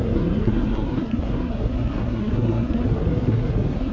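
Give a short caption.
Steady low drone of a motor running, with an even hum that holds one pitch throughout.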